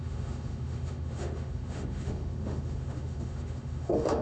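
A rag wiping the bare steel underside of a car hood, faint scratchy rubbing over a steady low hum. About three and a half seconds in there is a short, louder, sudden noise.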